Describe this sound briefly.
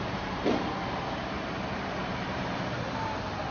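Forklift engine running steadily as it drives.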